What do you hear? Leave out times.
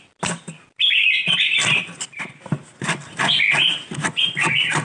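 A metal bar striking and prying the soft, fibrous pith inside a hollow fishtail-palm trunk: rapid sharp cracks and crunching in bursts.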